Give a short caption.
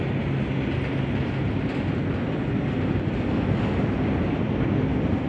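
Approaching diesel freight train: a steady low locomotive engine hum under a rushing noise, growing gradually louder.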